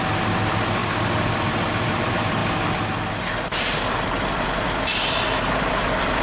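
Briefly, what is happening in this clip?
Valtra tractor's diesel engine running steadily.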